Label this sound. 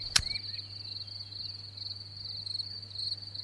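insect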